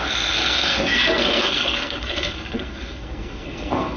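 A wine bottle drawn out of an ice bucket: ice and water rattling and sloshing, fading away over the first two seconds or so.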